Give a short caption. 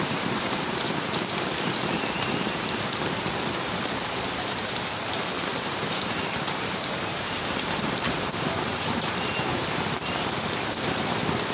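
Steady rain falling on small container ponds, drops splashing onto the water surfaces and the ground around them in an even, unbroken noise.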